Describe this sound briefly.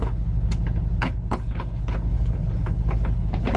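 Rapid clicks, knocks and scrapes of a 10 mm wrench and socket tightening the bolts that hold a window regulator inside a car door, over a steady low hum.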